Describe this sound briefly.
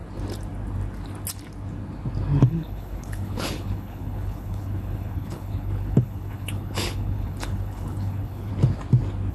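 Close-up chewing and biting of chicken wings and rice eaten by hand, with scattered short clicks and smacks of mouth and fingers. A steady low hum runs underneath.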